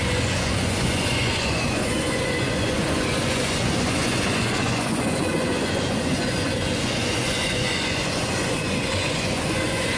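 Double-stack intermodal container cars rolling past close by: steel wheels on the rails make a steady, loud rolling noise, with thin high squealing tones from the wheels mixed in.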